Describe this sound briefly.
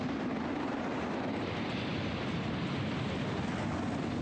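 Wind and breaking sea surf in a storm: a loud, steady rush of waves and wind with no letup.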